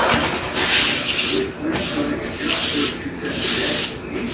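Soft, intermittent rustling and rubbing of plastic as a bag of loose diamond-painting drills and a plastic tray are handled.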